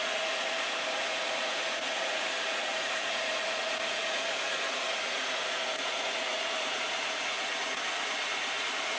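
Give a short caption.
A steady, even hiss-like noise, like a fan or blower, with a constant mid-pitched hum running through it.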